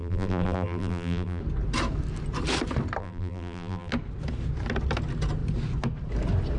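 A hard plastic cooler's rubber T-latches being unhooked and the lid handled, giving a string of sharp knocks and clacks, loudest about two and a half seconds in, over a steady low rumble.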